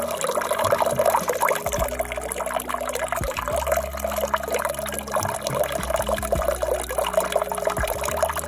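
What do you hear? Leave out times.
Water running in a steady flow, splashing and trickling without a break.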